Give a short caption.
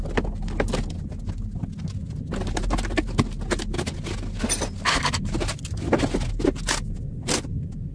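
Clicks and knocks over a low hum.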